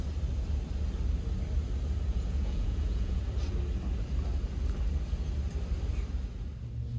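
Steady low rumble of the passenger ship KM Dorolonda under way at sea, heard inside the ship, with a few faint knocks and rustles.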